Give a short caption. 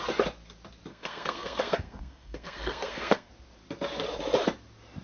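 Cardboard trading-card boxes being handled on a table.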